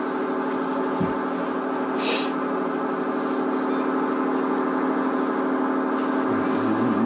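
A steady, faint humming drone with many evenly spaced overtones, unchanging in pitch; a lower wavering tone joins it near the end.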